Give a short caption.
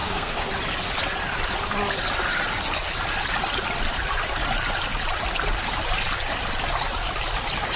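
A steady, even hiss like running water.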